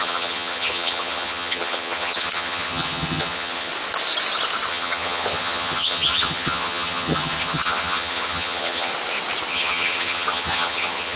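Forest ambience: a steady high-pitched insect drone with scattered short chirps and clicks, and a few soft knocks.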